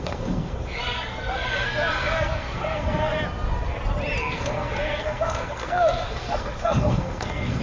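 Distant high-pitched girls' voices of softball players, calling out and cheering across the field, with a dull thump near the end.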